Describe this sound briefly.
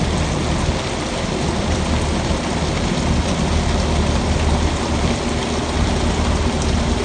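Steady rain falling through tree leaves, an even hiss with a low rumble underneath.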